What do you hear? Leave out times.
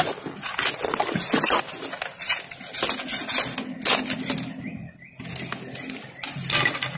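Irregular sharp clicks and light rustling as a telescopic tegek fishing pole is handled and its sections worked.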